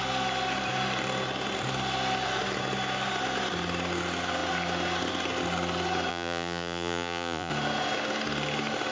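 Electric hand mixer running steadily, its wire beaters creaming butter, sugar and egg into cake batter.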